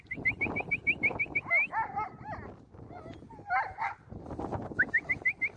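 Dogs whining and yelping in short, wavering calls, twice. Around them are two fast runs of short, high, rising chirps, about seven a second, one at the start and one near the end.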